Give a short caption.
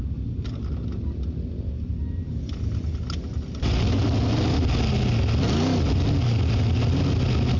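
Sprint car racing engine heard from inside the cockpit during hot laps.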